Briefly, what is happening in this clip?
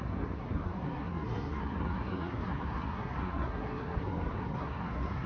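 DC Streetcar running along its track, a steady low electric hum over an even rumble.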